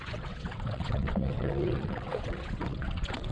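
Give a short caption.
Bamboo paddle working the water beside a small wooden rowing boat, with irregular splashes and knocks from the strokes. Steady wind noise rumbles on the microphone underneath.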